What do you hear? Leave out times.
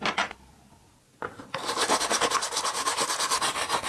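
A small metal part clamped in a bench vise being rubbed down by hand with an abrasive, long stretches of steady scraping strokes broken by short pauses.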